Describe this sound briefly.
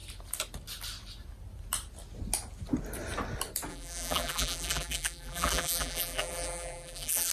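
Wrapper layers of an L.O.L. Surprise ball being peeled and torn off by hand.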